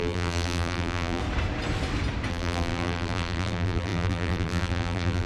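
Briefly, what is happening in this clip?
Freight train tank cars rolling past, a steady rumble of steel wheels on rail with a clickety-clack of wheel clicks.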